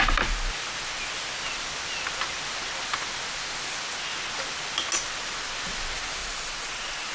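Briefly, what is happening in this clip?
Wooden camp table parts knocking and clacking as the table is put together.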